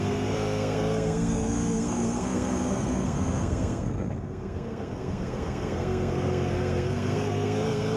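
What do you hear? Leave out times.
A dirt-track race car's engine heard from inside the cockpit, running hard at racing speed.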